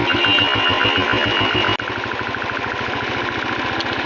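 Royal Enfield motorcycle engine running with an even, pulsing beat, heard from the rider's seat. About halfway through the beat becomes quicker.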